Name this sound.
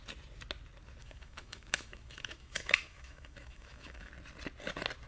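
packaging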